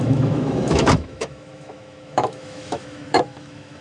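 A camper van's sliding side door rolled shut with a rumble, ending in a slam about a second in, followed by a few sharp knocks.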